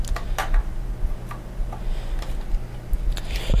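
Small scattered clicks and taps of an Intel Core i5-2500K processor being seated in an LGA 1155 socket and the socket's metal load plate and retention lever being closed, with a louder click near the end.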